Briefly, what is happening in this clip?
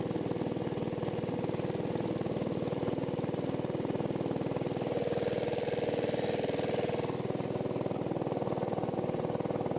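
A small gasoline mud motor runs steadily at speed, pushing a loaded canoe upriver, with water rushing along the hull.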